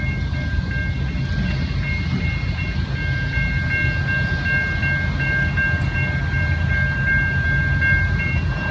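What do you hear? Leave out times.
Locomotive air horn on an approaching Canadian National coal train.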